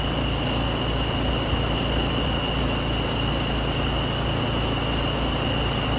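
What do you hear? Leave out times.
Steady, unbroken high-pitched trill of crickets, with a low steady hum underneath.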